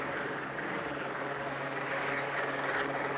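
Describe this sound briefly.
Helicopter flying low overhead: a steady rotor and engine drone holding several fixed tones.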